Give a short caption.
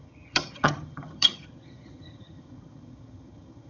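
Steel kitchen knives set down on a wooden cutting board.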